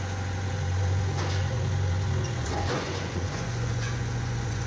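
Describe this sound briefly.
Kobelco SK50UR mini excavator's diesel engine running loud and steady.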